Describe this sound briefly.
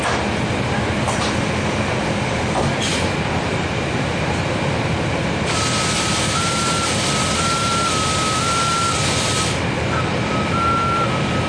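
NABI transit bus's Cummins ISL9 diesel engine running steadily.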